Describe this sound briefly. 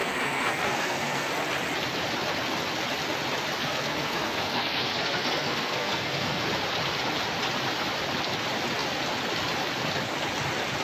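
Steady downpour of rain falling on leafy trees, an even, unbroken hiss.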